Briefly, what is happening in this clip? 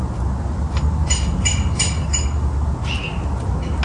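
Plastic bottle of 75W-140 gear oil squeezed by hand, giving a run of short crackles and clicks as it pumps fluid through a hose into a Mercedes W124 rear differential, over a low steady rumble.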